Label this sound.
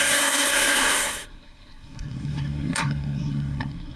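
motor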